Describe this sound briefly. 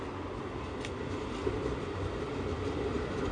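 Double-deck passenger train crossing a concrete bridge.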